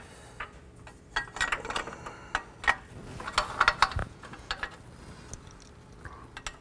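Irregular metallic clinks, taps and knocks of steel exhaust parts and hand tools being handled while a turbo Y-pipe is fitted to the exhaust headers, thickest in the middle of the stretch, with one duller knock.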